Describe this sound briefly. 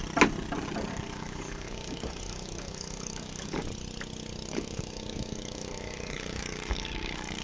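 An engine idling steadily, with scattered knocks and clatter over it.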